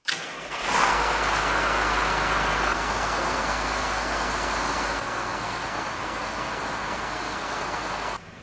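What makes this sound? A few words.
tractor engine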